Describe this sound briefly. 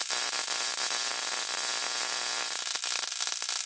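High-voltage arc from an ignition coil, jumping between two copper wire electrodes, with the coil driven from the mains through a 4.7 microfarad current-limiting capacitor.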